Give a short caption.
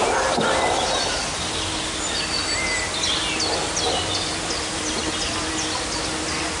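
Outdoor ambience of many small birds chirping and singing, with a faint steady low hum and a few short knocks.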